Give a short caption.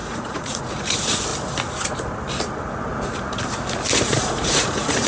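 A cardboard shipping box being opened by hand: scattered sharp clicks and crackles of cardboard and packaging.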